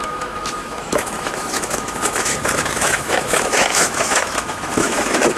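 Cardboard packaging and a plastic-covered keyboard being handled and lifted from the box: scattered rustles, crinkles and light knocks that grow busier from about half a second in.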